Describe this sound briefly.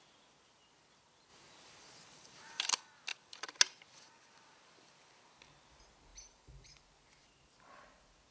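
Air rifle shots at rats.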